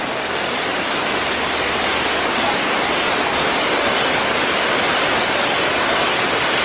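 Model passenger train cars rolling past on the track: a steady whir and rumble of wheels on rail that grows a little louder about two and a half seconds in.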